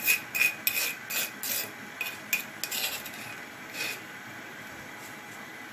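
A spoon scraping ground spice paste off into the pot in quick short rasping strokes, about three a second, with one last stroke about three and a half seconds in.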